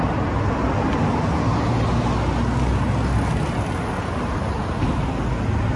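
Steady city street ambience dominated by road traffic noise from cars.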